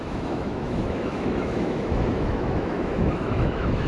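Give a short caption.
Surf breaking and washing up on a beach, with wind buffeting the microphone in a steady low rumble.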